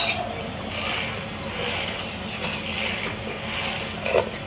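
Close chewing and slurping while eating shrimp tom yum soup, in a regular rhythm, with one short louder sound near the end.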